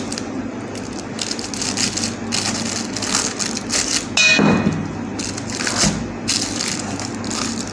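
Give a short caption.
Baking paper crinkling and rustling, with scraping and handling noise, as freshly baked buns are worked loose and lifted out of a paper-lined metal baking tin.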